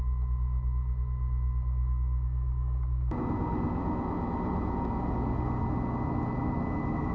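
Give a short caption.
CNC machining centre rough-milling stainless steel with a high-feed milling cutter: steady cutting and machine noise over a low hum.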